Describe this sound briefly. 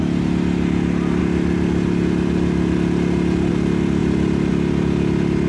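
An engine running at a steady speed.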